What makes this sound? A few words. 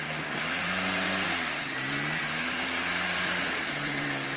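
buggy engine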